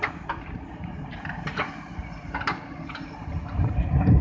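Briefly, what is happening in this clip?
JCB 3DX backhoe loader's diesel engine running as the backhoe digs soil, with scattered sharp knocks from the bucket and boom working the ground.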